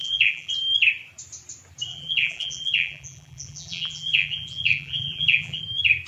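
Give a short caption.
A caged prenjak (a small Indonesian warbler) sings its territorial call over and over.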